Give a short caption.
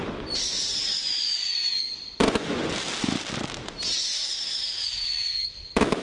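Brothers Pyrotechnics Godfather firework display kit going off. First a dense stretch of crackling and popping.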